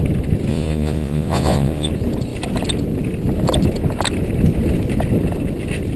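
Mountain bike descending a dirt singletrack at speed: a steady rumble of wind on the camera microphone and tyres rolling over dirt, with several sharp clacks and rattles of the bike hitting bumps.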